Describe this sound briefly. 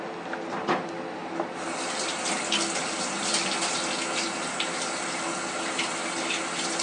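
Water running, as from a tap, in two spells.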